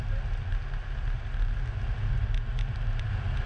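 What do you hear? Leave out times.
Car driving on a snow-covered track, heard through an exterior-mounted camera: a heavy, steady low rumble of wind buffeting the microphone and tyre and road noise, with a few faint short rising whines now and then.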